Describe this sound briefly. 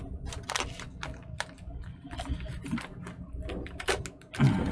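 Scissors snipping through a plastic MRE pouch, a string of sharp separate clicks and cuts.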